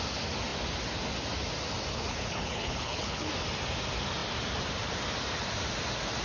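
Wide waterfall plunging into a river: a loud, steady rush of falling water, even and unbroken, heaviest in the low end.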